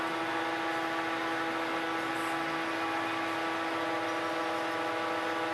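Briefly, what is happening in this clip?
Metal lathe turning a steel rod, a steady whine with several overtones over the noise of the cut.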